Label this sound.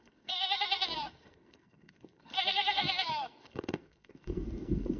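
cow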